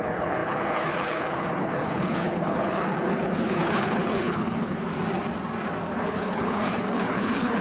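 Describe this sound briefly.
F-22 Raptor's twin Pratt & Whitney F119 turbofan engines at high power as the jet manoeuvres hard overhead: loud continuous jet noise with a crackling edge.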